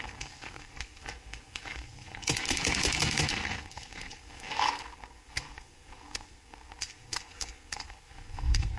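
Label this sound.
paintball marker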